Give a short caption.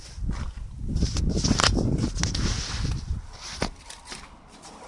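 Handling noise from a handheld phone being moved around: irregular clicks and knocks.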